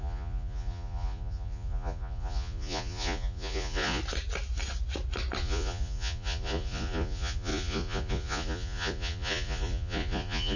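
Ink blending tool dabbed and brushed against the torn edges of a paper tag: a quick run of sharp taps and scuffs, several a second, starting about two and a half seconds in.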